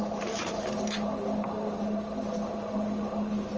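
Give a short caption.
A steady machine hum, like a small motor or fan.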